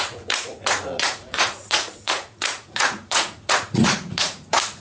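A few people clapping their hands in steady time, about three claps a second. A single heavy thump about four seconds in is the loudest sound.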